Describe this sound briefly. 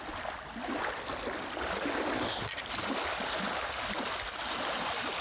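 Wind-driven waves lapping and splashing at a reservoir bank: a steady, uneven wash of water.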